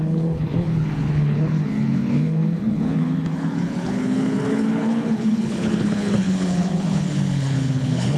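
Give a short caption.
Rally cars accelerating hard, engines revving up and dropping back at each gear change, over and over.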